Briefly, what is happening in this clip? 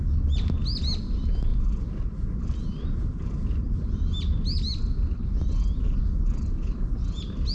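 Long-haired brown tabby cat purring steadily as it is stroked under the chin and on the head.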